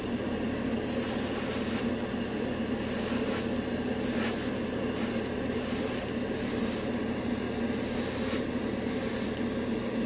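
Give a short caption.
Airbrush spraying thinned lacquer paint in a run of bursts of air hiss, stopping briefly many times as the trigger is let off, over a steady motor hum.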